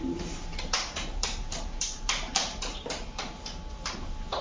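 Irregular sharp taps and clicks, about three a second, over a faint steady tone.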